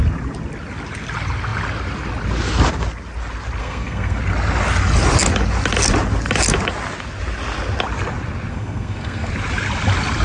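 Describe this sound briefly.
Seawater lapping at the shore under a low steady rumble.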